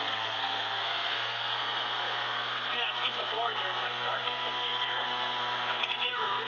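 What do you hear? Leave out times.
Polaris snowmobile engine running as the sled rides along a snowy trail.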